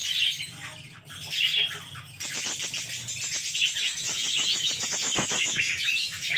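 Budgerigars in a breeding colony chattering and squawking, with a dense, scratchy run of calls from about two and a half seconds in until near the end.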